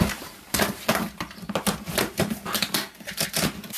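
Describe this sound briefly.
Knocks, clicks and rustling of a suitcase being handled and shut.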